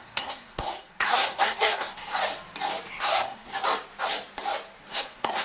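Metal spoon scraping the bottom of an aluminium kadai in quick, even strokes, about two to three a second, while scrambling egg so it doesn't stick.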